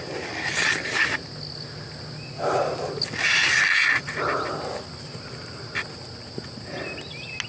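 Steady high-pitched insect chorus in a field, broken by two loud rustling scuffs close to the microphone, about one and four seconds in.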